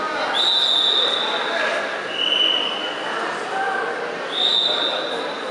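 Three long referee's whistle blasts, each about a second long: two at the same high pitch, with a slightly lower one between them, over a steady babble of crowd voices.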